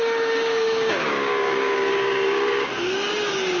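DASH Chef Series 1400-watt blender's motor running on high through thick peanut butter. Its pitch drops about a second in and again near the end as the load pulls the motor down. This low "dash growl" is normal for the 2¼-horsepower motor as it finishes the batch and is nothing to worry about.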